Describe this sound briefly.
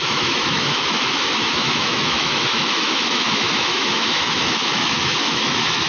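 A wide waterfall carrying a heavy flow of muddy floodwater over a rock ledge, making a steady, unbroken rush of falling water.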